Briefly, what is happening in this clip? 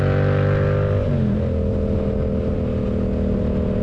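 Yamaha MT-07's parallel-twin engine running through an aftermarket M4 exhaust under way.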